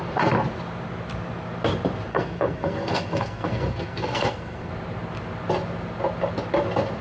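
Irregular sharp clicks and knocks of hard plastic as hands work at an Arno Silence Force desk fan's blade and housing. The loudest come about half a second in and a little past the middle.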